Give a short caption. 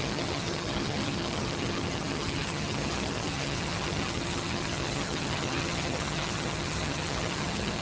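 Iguazu Falls' cascades and the white-water rapids below them rushing: a steady, unbroken wash of water noise with no let-up.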